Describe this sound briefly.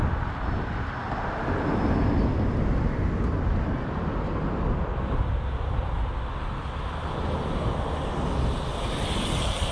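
A car driving, with a steady rumble of engine and road noise.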